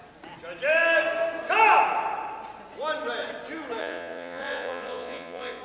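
Two loud, high-pitched shouts, about one and two seconds in, during martial-arts sparring, followed by quieter voices.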